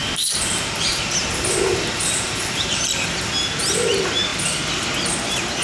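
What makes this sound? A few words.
dove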